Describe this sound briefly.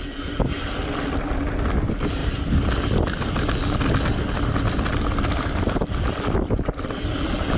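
Mountain bike rolling over a dirt singletrack, heard from a handlebar-mounted camera: steady wind rushing over the microphone along with the tyres on dirt, and frequent small knocks and rattles from the bike over bumps.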